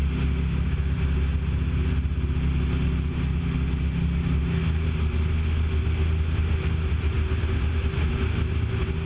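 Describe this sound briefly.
Ultralight aircraft's engine and propeller running steadily in flight, a loud, even drone with air rushing past the microphone.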